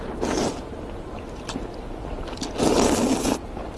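A person slurping noodles from a bowl of soup: a short slurp, then a longer, louder one about two and a half seconds in, and a brief one near the end.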